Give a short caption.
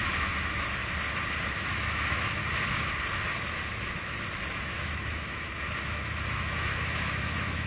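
Cruiser motorcycle's engine running at road speed, a low rumble under steady wind noise on the microphone.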